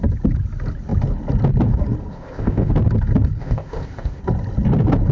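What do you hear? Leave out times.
Edon TS515 sculling boat being rowed.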